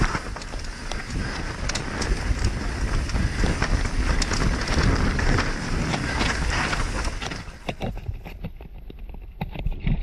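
Mountain bike descending a dirt forest singletrack, heard from a helmet-mounted camera: wind rushing on the microphone, tyres running over dirt and roots, and constant rattling clicks from the Fox Proframe RS full-face helmet carrying the camera. About eight seconds in the hiss drops away and the sound turns duller, while the rattle and low rumble go on.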